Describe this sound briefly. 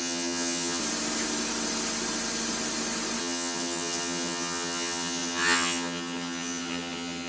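Hitachi Seiki TS15 CNC turning lathe running an automatic machining cycle.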